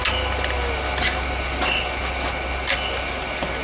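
Two sharp clicks of a plastic power bank case being handled, about two and a half seconds apart, over a low steady hum.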